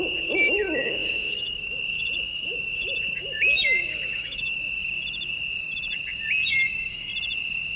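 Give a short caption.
Nature ambience.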